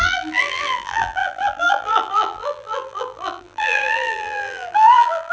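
A woman crying with joy at a surprise reunion, in short gasping sobs and laugh-like cries, with one long falling wail about four seconds in.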